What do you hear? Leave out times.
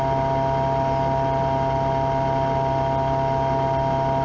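A steady, unchanging hum with several fixed tones over a faint hiss, and no other sounds.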